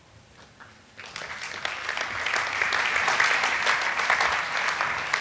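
Audience applauding. It starts about a second in, holds steady, and dies away near the end.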